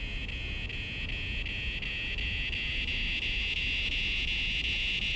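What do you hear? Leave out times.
Cicada chorus in the trees.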